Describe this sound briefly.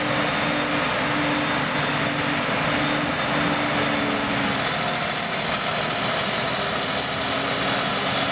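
Claas Jaguar 940 self-propelled forage harvester and the tractor alongside it working steadily while chopping maize: a continuous, loud engine and machine drone.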